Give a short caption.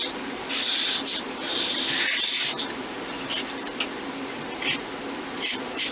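Pencil scratching across sketchbook paper during drawing and shading.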